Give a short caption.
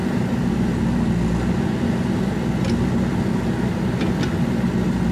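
Diesel engine of a JCB 3DX backhoe loader running steadily while the backhoe arm digs.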